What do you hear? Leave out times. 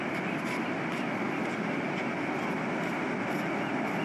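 Steady, continuous rush of ocean surf breaking along the beach.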